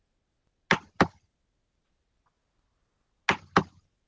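Sharp clicks from the computer running the slide presentation, close to the microphone. They come in two pairs, one about a second in and one near the end, with the two clicks of each pair about a quarter second apart.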